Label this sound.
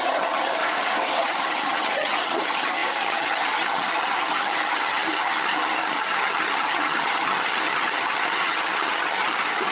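deep fryer oil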